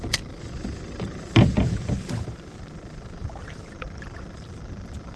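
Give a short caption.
Knocks and clicks of a kayak paddle and fishing rod being handled against the plastic kayak.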